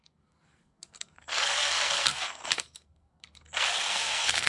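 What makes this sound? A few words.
cordless drill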